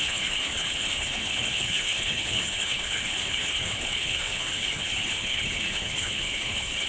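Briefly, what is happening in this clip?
Crushed stone pouring steadily from the open bottom gates of a loaded railroad hopper car into the unloading pit: a loud, unbroken noise.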